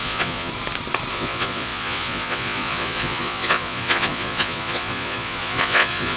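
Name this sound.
campfire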